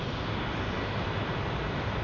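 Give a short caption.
Airbus A380-842's four Rolls-Royce Trent 900 turbofan engines at takeoff thrust: a loud, steady, even jet noise with no breaks.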